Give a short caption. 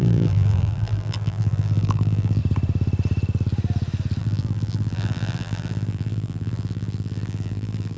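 Motorcycle engine running with a fast, even pulse.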